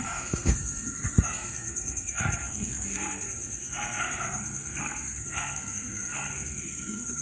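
Gouldian finches giving soft, short calls, repeated roughly once a second, over a steady high pulsing buzz. A few knocks come in the first second and a half.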